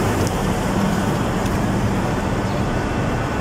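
Steady city background noise: a low hum and rumble of distant traffic.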